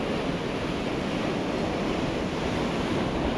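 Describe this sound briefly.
Rough sea surf breaking and washing over rocks, a steady wash that swells and eases, with wind buffeting the microphone.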